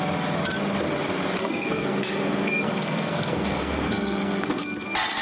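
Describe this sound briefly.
Power press running with a steady hum while it cuts steel rod to length.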